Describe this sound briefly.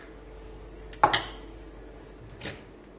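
Plastic clicks and knocks from handling a Philips Senseo milk frother as its lid is taken off and set down.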